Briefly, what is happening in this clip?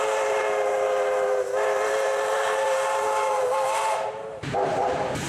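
Victorian Railways steam locomotive chime whistle sounding a string of long blasts, several notes at once, with abrupt breaks between blasts. Under the longest middle blast comes the chuff of the locomotive's exhaust and rail noise.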